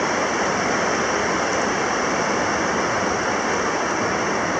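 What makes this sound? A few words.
rushing noise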